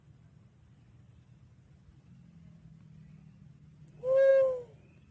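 Pink-headed fruit dove (walik kepala ungu) giving a single low hoot, played as a lure call. The hoot lasts about half a second and dips slightly in pitch at the end. A steady high hiss runs behind it.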